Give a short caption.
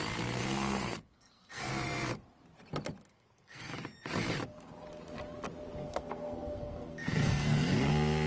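Milwaukee cordless drill/driver running in several short bursts, its motor speeding up and slowing down with the trigger as it drives screws back into the door panel.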